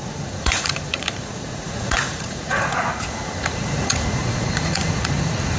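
A BB gun giving a string of sharp clicks and snaps at irregular intervals, the loudest about a half and two seconds in.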